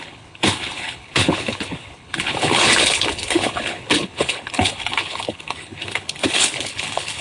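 A machete chopping into a still-hard, partly rotten tree stump: a handful of sharp, separate strikes, with crackling and splintering of wood and dry palm fronds in between as pieces are broken away.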